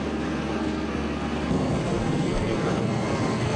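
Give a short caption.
Eurocopter X3 hybrid helicopter running: its twin turboshaft engines, main rotor and two side propellers make a loud steady whine over a strong buzzing blade tone.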